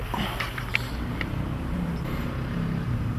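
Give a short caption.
Low, steady rumble of a running vehicle engine, with a couple of faint short clicks.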